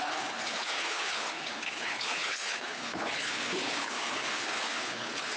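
Steady, noisy background of a busy market snack stall, with scattered short clicks and knocks.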